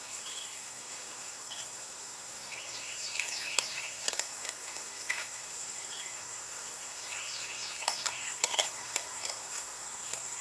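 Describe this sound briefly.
Young raccoon chewing dry cat food, irregular crunches and clicks of kibble, over a steady high-pitched insect drone.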